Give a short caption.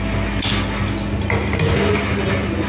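Hardened chana chikki, a roasted-chickpea and sugar brittle, snapping as it is broken by hand along scored lines, its pieces clicking against the cutting board: about ten sharp, separate cracks. The crisp snap is the sign that the brittle has set hard.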